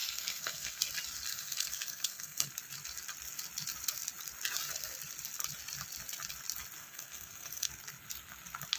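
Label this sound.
frying egg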